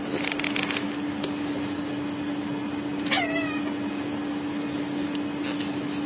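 A tabby cat watching a bird through a window gives one short meow that falls in pitch about three seconds in. There is brief clicking about half a second in and again near the end.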